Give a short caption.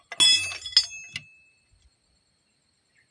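Metal hand tools clinking, tapping and scraping against the steel sprocket hub and bolts of a bulldozer's final drive, in irregular clicks and knocks.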